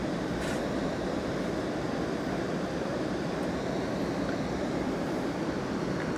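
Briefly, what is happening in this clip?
Amtrak California Zephyr passenger car rolling along the track, heard from inside: a steady rumble of wheels on rail.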